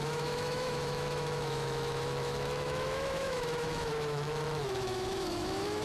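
FPV quadcopter's brushless motors whining in flight, the pitch wandering up and down with throttle and dipping for a moment about five seconds in, over a constant loud rushing noise.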